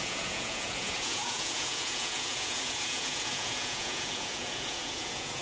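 Steady frying sizzle from a kadai of okra and tomatoes on a gas burner, swelling a little about a second in as soaked tamarind water is poured into the hot pan.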